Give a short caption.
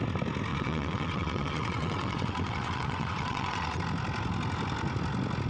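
HMT 5911 tractor's diesel engine running steadily under load while it pulls a three-bottom MB mouldboard plough through the soil.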